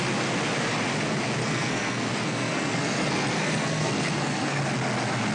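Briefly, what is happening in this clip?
A pack of DIRT Big Block Modified dirt-track race cars, their big-block V8 engines running hard together at racing speed.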